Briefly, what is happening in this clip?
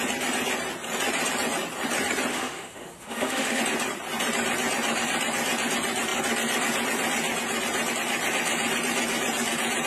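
Automatic brush tufting machine running at speed, rapidly punching tufts of bristles into a plastic brush block with a fast, even mechanical rhythm over a steady hum.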